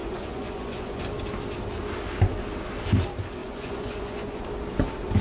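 Hands working soft yeast dough into balls on a floured countertop: faint handling sounds and a few soft thumps, two of them a little past the middle and two lighter ones near the end, as dough is pressed and set down. A faint steady hum runs underneath.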